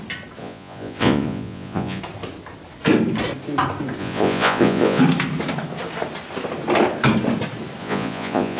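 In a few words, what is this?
shovel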